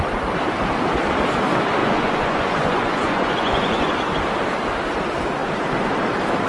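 Steady rushing of surf on a beach. A faint short high whistle comes a little under three and a half seconds in and another near the end.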